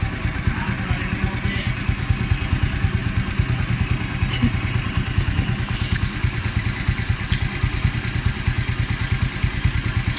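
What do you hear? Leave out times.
Motorcycle engine idling steadily, an even, rapid beat at an unchanging level.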